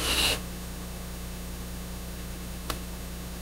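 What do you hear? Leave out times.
Rotary cutter rolling through Minkee fabric and quilt batting along a ruler on a cutting mat.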